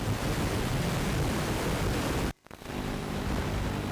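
Walkera F210 racing quadcopter in flight, heard over its analog FPV feed: a loud hiss with a low steady motor hum under it, cutting out abruptly for a moment about two and a half seconds in.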